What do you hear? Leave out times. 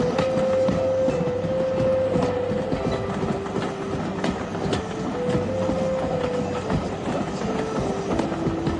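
Steam-hauled passenger carriages running along the track, a steady rumble with the frequent clicks of wheels passing over rail joints.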